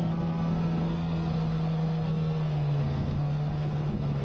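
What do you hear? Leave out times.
Mini jet boat's engine running steadily at a cruising speed of about 30 mph.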